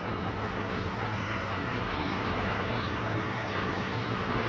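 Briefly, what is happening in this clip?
Road traffic noise at a street intersection as a tractor-trailer and cars move through it.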